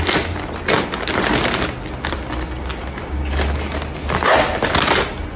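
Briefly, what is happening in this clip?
Packaging being opened by hand: plastic rustling and crinkling with scattered clicks and knocks, irregular.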